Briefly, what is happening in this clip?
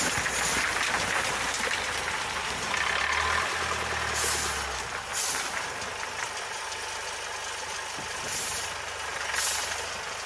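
Heavy off-road trial truck's diesel engine working under load as it crawls up a rocky slope, with tyres grinding over rock and several short, sharp hisses of air.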